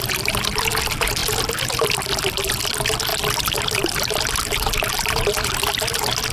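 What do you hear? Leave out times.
Small cement tabletop cascade fountain running: thin streams of water pour from spouts into bowls and a basin, a steady trickle and splash with many small drips.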